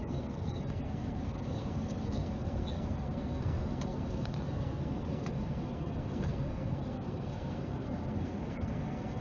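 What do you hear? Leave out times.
Steady low rumble of farm machinery at work: a tractor pulling a strip-till toolbar and air cart through the field, its row units cutting strips in the soil.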